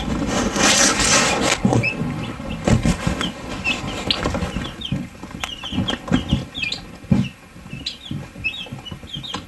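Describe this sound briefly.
Cheonggye chickens giving soft, frequent short chirps and clucks.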